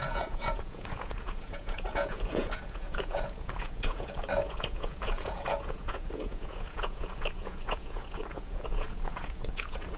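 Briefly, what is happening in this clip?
Close-miked eating of cream pasta with spaghetti and glass noodles.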